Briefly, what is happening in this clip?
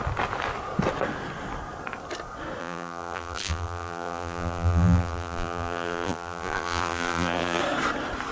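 Footsteps on rocky ground.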